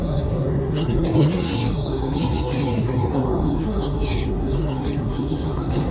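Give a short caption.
Small birds chirping and calling in many short, scattered notes, over a steady low rumble of background noise.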